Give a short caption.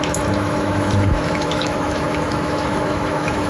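Battered dory fish fillets deep-frying in oil in a stainless steel saucepan: a steady sizzle.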